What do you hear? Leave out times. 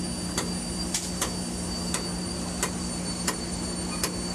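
Norfolk & Western 611, a J Class 4-8-4 steam locomotive, standing under steam: a steady low hum with a thin high whine that slowly sinks in pitch, and many irregular sharp ticks and knocks.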